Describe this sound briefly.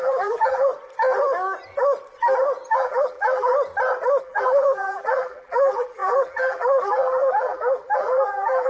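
A pack of coonhounds barking treed at the base of a tree, a steady, overlapping chorus of rapid barks and howls with no letup: the sign that the dogs have game, here a raccoon, treed.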